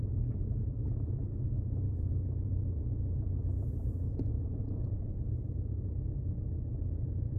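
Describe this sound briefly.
Steady low road rumble of a car driving along, heard from inside the cabin.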